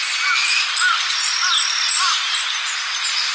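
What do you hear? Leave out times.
Many short, high calls from a flock of Japanese white-eyes and long-tailed tits bathing together in a shallow rock pool.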